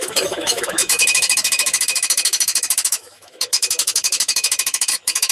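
Rapid, even hammer tapping on a steel gauntlet plate over an anvil, many light blows a second, the way the knuckles are teased into shape. The tapping starts about half a second in and breaks off briefly twice.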